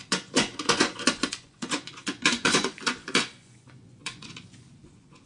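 Rapid, irregular small metallic clicks and taps as a Torx screwdriver turns out the screws of a steel drive caddy. The clicks are dense for about four seconds, then thin out to a few faint ones.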